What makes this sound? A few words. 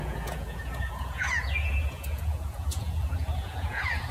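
bird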